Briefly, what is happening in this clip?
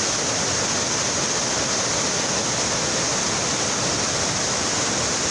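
Muddy river in flood, a fast brown torrent rushing past the bank with a loud, steady rush of water.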